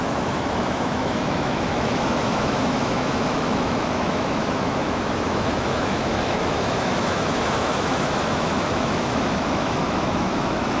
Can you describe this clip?
Soundscapes > Nature
1 min recording of the waves of the pacific ocean.
Ambience, Ambient, Water, Waves